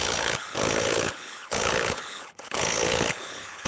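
Power tool with a 21 mm socket spinning lug nuts off a truck's rear wheel, in a series of short runs, each under a second, with brief pauses between.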